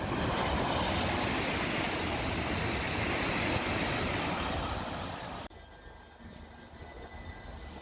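Class 395 high-speed electric train passing at speed, a loud steady rush of wheel and air noise that cuts off suddenly about six seconds in. After that, a quieter Class 357 electric train at the platform, with a faint steady whine.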